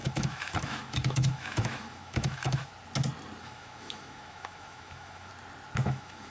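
Typing on a computer keyboard: a quick run of key clicks for about three and a half seconds, then one more click about five and a half seconds in.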